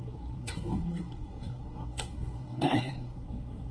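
A woman coughs once in two quick bursts about three seconds in while eating, with faint clicks of food being handled over a steady low hum.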